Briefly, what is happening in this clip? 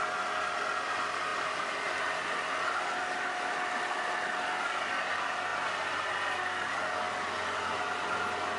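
A small boat's motor running steadily with a constant whine, over the rush of water and wind as the boat moves along the river.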